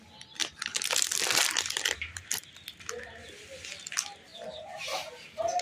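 Plastic and cellophane candy wrappers crinkling as they are handled, a dense crackly stretch about half a second in, then scattered lighter rustles and clicks.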